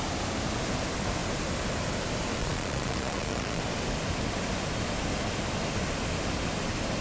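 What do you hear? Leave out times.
Waterfall and rapids: a steady rush of water pouring over rock ledges into white water.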